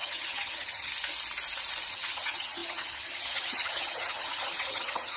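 Battered chicken pieces deep-frying in hot oil in a stainless steel skillet: a steady, crackling sizzle.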